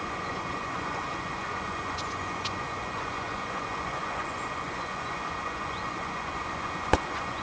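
A football is kicked with a sharp thump about six and a half seconds in, and a second thump follows under a second later as the ball reaches the goalkeeper and rebounds. Both sound over a steady background hum.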